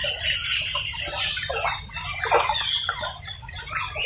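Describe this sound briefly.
Many birds chirping and calling at once in a busy, continuous chorus.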